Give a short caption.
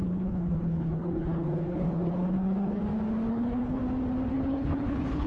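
Legends car's Yamaha four-cylinder motorcycle engine at racing speed, heard from onboard.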